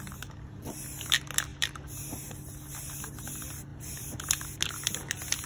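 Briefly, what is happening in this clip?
Aerosol spray-paint can hissing in short bursts with brief breaks between them, spraying paint onto a riding mower's body.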